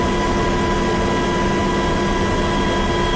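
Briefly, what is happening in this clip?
Helicopter engine and rotors running steadily: a loud, constant drone with several steady whining tones over it.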